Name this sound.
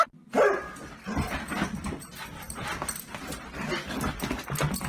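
dog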